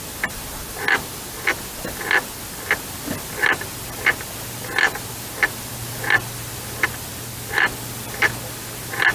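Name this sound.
clicking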